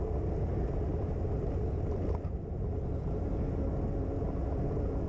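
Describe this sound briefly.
Wind and rolling noise from riding along a bicycle path: a steady, loud low rumble.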